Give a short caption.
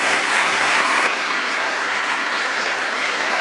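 Audience applauding, a dense, steady clapping that holds at full strength throughout.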